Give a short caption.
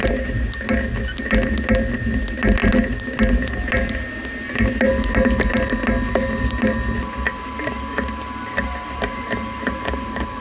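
Typing on a Keychron K3 low-profile hot-swap mechanical keyboard with Keychron optical switches.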